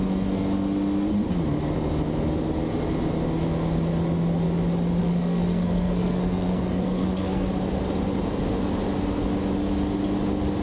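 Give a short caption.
Porsche 944 Spec race car's 2.5-litre four-cylinder engine, heard from inside the car, pulling hard at full throttle.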